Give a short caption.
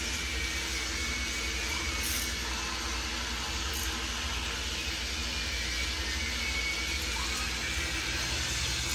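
Steady whirring of several small electric K'NEX motors driving spinning plastic rides, with a few faint clicks.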